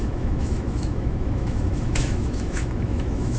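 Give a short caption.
Baseball trading cards slid one behind another in the hands: a run of short, irregular papery swishes and flicks as each card is moved to the back of the stack, over a low steady hum.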